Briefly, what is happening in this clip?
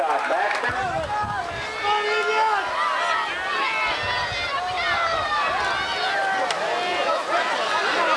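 Football crowd shouting and cheering, many voices overlapping throughout.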